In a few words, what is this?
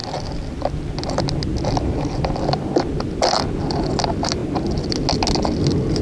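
wind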